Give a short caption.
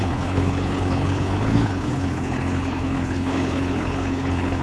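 Kawasaki Ninja H2 SX SE's supercharged inline-four running at low revs while being ridden gently. Five short throttle blips make the pitch rise and fall.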